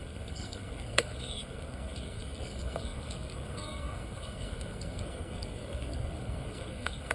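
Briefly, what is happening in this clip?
Small birds chirping over and over among trees, over a steady low background rumble.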